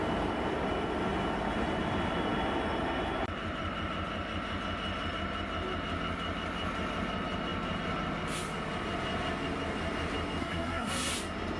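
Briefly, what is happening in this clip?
A Class 66 diesel freight locomotive passes close by, its two-stroke V12 diesel engine running. A long train of box wagons follows, rolling by with a rhythmic clickety-clack of wheels over the rail joints and a thin, steady high squeal from the wheels.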